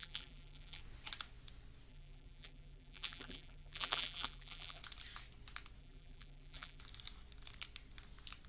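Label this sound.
foil wrapper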